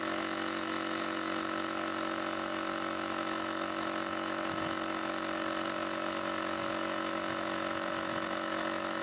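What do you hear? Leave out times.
ThiEYE AirKit portable tyre inflator's compressor running steadily at an even pitch as it pumps air into a car tyre, which is being raised from 2.0 to a preset 2.1 bar.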